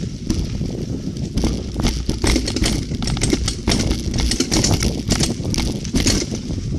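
Mountain bike riding a dirt forest trail: a steady rumble of tyres on the ground, with a run of rattles and clattering knocks from about a second in until near the end as the bike crosses rough ground.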